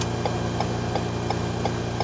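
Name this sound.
ticking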